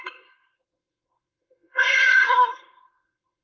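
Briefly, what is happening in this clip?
A cat-meow clip used as a custom LINE notification tone, played through an iPhone's speaker.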